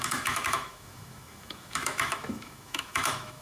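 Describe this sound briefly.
Keystrokes on a backlit Bluetooth mechanical keyboard.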